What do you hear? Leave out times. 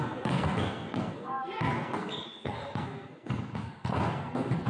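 Volleyballs being struck and bouncing on the gym floor over and over at an irregular pace during group drills, mixed with the players' indistinct voices and calls, all echoing in a large sports hall.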